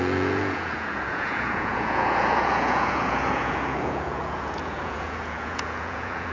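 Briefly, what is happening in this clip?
A car driving: a steady engine hum under road and tyre noise.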